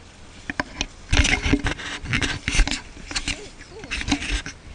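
Leaves and branches brushing and scraping against a body-worn action camera as someone pushes through bushes, in irregular bursts of rustling and scratching.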